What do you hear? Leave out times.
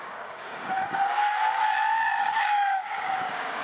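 Twin-turbo diesel Saab estate spinning its tyres on a hard launch.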